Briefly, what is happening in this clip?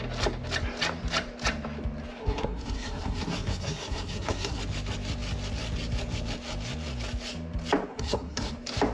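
Ratchet wrench clicking in repeated short strokes as a battery side-post cable bolt is tightened.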